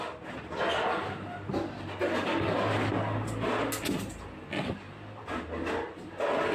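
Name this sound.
knife chopping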